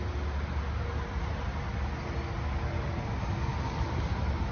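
A vehicle engine running steadily: a low rumble with faint steady hums over it.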